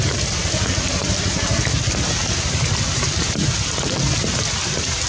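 Steady rain falling, with sharp drips striking close by and several loud ones around three and a half seconds in, over a steady low rumble.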